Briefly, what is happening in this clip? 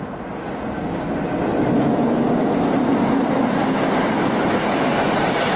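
A Class 60 diesel locomotive approaches and passes.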